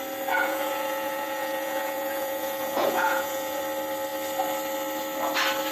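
Nebulizer air compressor running with a steady hum while its mask is held to a child's face for an inhalation treatment. Brief soft rustles come about half a second in, three seconds in and near the end.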